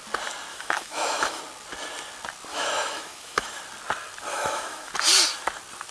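A person breathing hard close to the microphone, a loud breath every second or so from the effort of climbing a mountain trail. Light footfall clicks on the dirt path sound between the breaths.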